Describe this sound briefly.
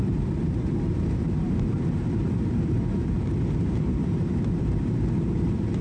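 Steady cabin noise inside a Boeing 737-800 descending on approach: a deep, even rumble of engine and airflow noise, with a thin steady whine above it.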